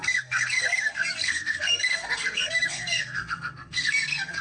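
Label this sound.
francolin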